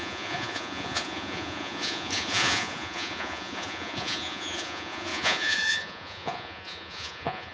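Electric rebar bending machine running while bending a bundle of steel rebar into stirrups. Its motor hums steadily, with loud clanks of steel bars against the machine about two and a half seconds in and a ringing metallic clatter near six seconds. The hum then fades, followed by two lighter knocks.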